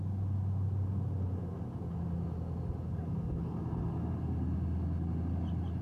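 A steady low motor hum, with a short run of faint clicks near the end.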